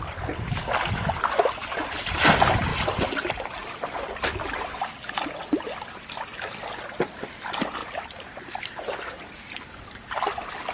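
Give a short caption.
Shallow stream water sloshing and splashing around wading legs and bamboo cone fish traps being pushed into it. The splashes are irregular.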